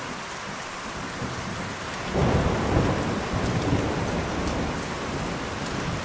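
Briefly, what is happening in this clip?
Steady heavy rain falling, with two rolls of thunder.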